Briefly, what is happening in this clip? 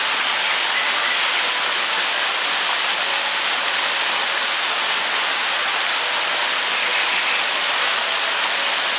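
A steady, even rushing noise, like running water.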